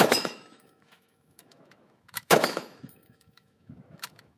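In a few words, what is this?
rifle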